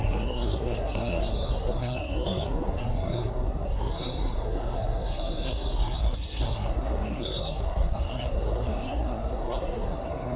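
Birds chirping and whistling repeatedly in short, sliding notes over a loud, steady low rumble of outdoor noise on the nest camera's microphone, with a brief dropout about six seconds in.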